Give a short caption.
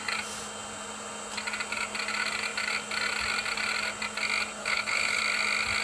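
Old Pentium II PC running, with a steady hum and whine underneath.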